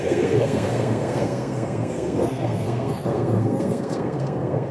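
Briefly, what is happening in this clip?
Compressed air hissing steadily out of a Simex Jungle Trekker mud-terrain tyre through a valve-stem deflator with a pressure gauge, letting the tyre down for better grip on snow.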